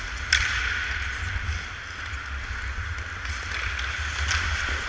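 Ice hockey skates scraping and carving on the ice, with wind rumbling on a helmet-mounted camera's microphone as the wearer skates. A few sharp clacks cut in, about half a second in and twice near the end, the last the loudest.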